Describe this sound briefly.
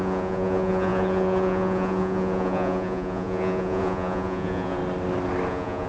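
A steady engine drone made of several held tones, over a low rumble of wind on the microphone.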